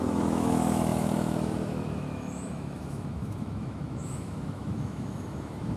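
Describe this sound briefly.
Road traffic on a steep mountain road.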